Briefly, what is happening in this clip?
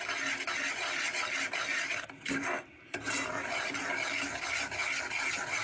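Metal spoon stirring and scraping thick, bubbling jaggery syrup in an aluminium saucepan.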